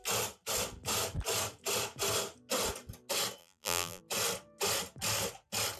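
Hand ratchet wrench worked back and forth in quick strokes, a short burst of clicking on each stroke, about two to three strokes a second, while unbolting parts of a car's front end.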